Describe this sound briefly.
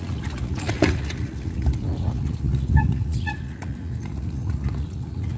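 Canada geese pecking bread from a hand, their bills snapping in many quick clicks.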